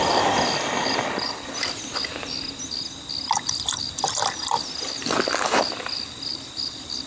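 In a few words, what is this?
camp stove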